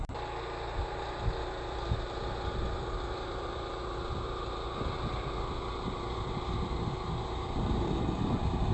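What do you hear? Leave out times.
A steady engine-like hum over an uneven low rumble.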